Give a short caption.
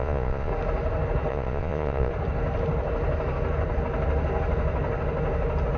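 Steady rumble of a moving Amtrak Superliner passenger train, heard from inside the car.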